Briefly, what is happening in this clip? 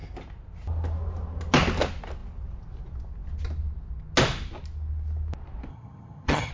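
Plastic retaining clips of a 2019 Ram Rebel's rear door trim panel popping loose as the panel is pried off.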